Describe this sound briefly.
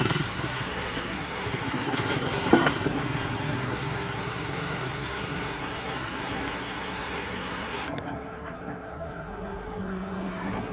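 Komatsu hydraulic excavator's diesel engine running steadily as it works its boom and bucket down from a flatbed truck.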